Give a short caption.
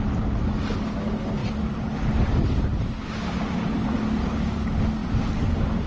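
Suzuki outboard motor running at a steady trolling speed, a constant low hum under the rush of the boat's wake and heavy wind buffeting the microphone.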